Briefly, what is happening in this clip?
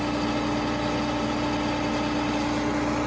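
John Deere 9600 combine running while its unloading auger pours shelled corn into a grain trailer: a steady engine and auger drone with grain rattling.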